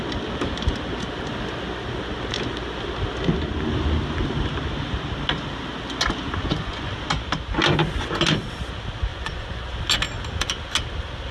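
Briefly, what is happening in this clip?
Steel saw chain links clinking and rattling as a new chain is handled and fitted around a Stihl chainsaw's bar, with scattered sharp metal clicks.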